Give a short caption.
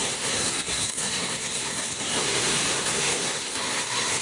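Honda GX four-stroke brush cutter engine running steadily while its nylon trimmer line cuts grass.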